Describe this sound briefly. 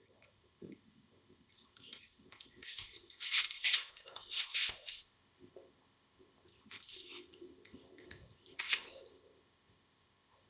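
Pages of a matte paper booklet being turned by hand: several soft rustles and swishes of paper.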